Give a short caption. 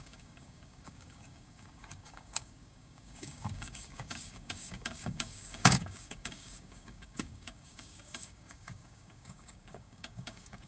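Scattered small plastic clicks and rattles of car door trim, clips and wiring being handled.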